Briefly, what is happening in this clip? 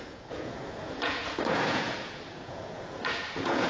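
Skateboards doing flip tricks on a concrete floor. There are about four rounds of sharp cracks as tails pop and boards land, with wheels rolling between them, echoing in a large hall.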